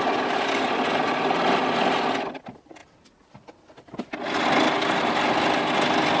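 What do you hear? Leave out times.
Bernina 570 QE sewing machine stitching steadily with its zipper foot along a zip, top-stitching through the fabric layers.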